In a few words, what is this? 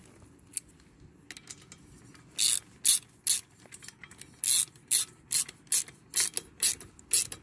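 ratchet wrench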